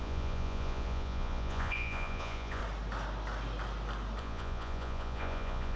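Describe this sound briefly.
Table tennis rallies.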